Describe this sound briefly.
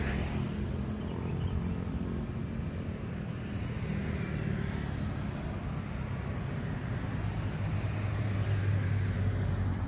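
Road traffic: motor vehicles running steadily along a city street, with several going past one after another.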